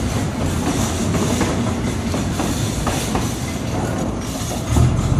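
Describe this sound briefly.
Sri Lanka Railways rail bus.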